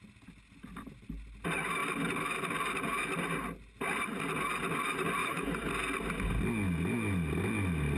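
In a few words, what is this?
ATV engine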